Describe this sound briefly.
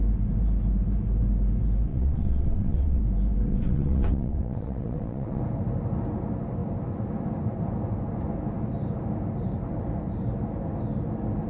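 Cab noise of a Sydney Trains Millennium electric train running along the track.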